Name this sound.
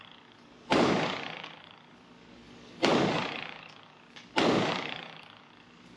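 pistol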